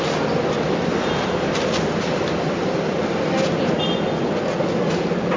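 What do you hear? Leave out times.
Steady, loud background din with no break, over which plastic tongs click lightly now and then as bread is lifted from powdered sugar and dropped into a paper bag.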